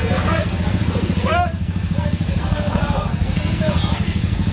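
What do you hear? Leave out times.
A motorcycle engine idling steadily with an even, low pulse, while people talk over it.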